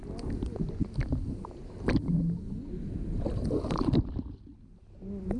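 Water rushing and gurgling around an underwater camera as it is reeled up through the sea with a hooked snapper, with scattered sharp clicks and knocks. It breaks the surface about three and a half seconds in.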